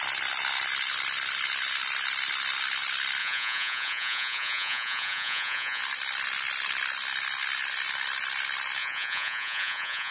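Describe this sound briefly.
TIG welding arc on aluminum, a steady buzzing hiss.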